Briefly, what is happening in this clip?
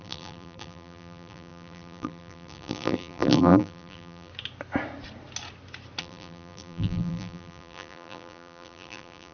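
Scattered small plastic clicks and taps as parts of a plastic action figure are worked loose by hand.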